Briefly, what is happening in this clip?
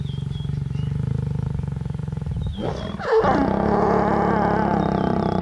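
Lions growling while mating: a low, steady rumbling growl.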